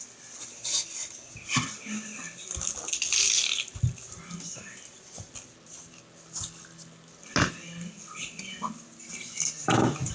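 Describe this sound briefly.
Close-up eating sounds from a woman biting into and chewing a soft sub roll with vegetables: irregular wet chewing, mouth clicks and lip smacks.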